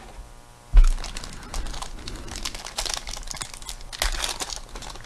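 Foil wrapper of a 2021 Panini Chronicles baseball card pack crinkling and tearing as it is ripped open by hand, after a dull thump about a second in.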